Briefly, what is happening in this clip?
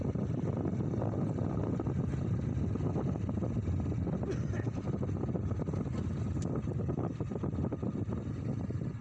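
Steady low rumble of a vehicle driving along a dirt road, engine and road noise running without a break.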